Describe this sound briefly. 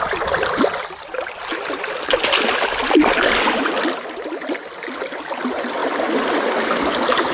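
Fast river current rushing past the bank, with splashes from a hooked hampala thrashing at the surface.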